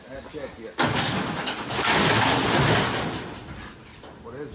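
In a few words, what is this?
squeeze chute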